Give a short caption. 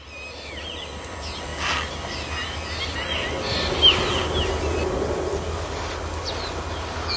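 Several wild birds calling.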